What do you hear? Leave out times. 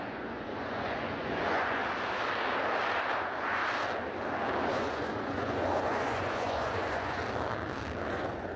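Mitsubishi F-2 fighter's single F110 turbofan engine in afterburner on the takeoff roll and climb-out.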